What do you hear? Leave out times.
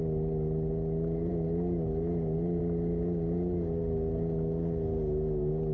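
Vehicle engine running steadily at cruising speed, heard close up as from on board.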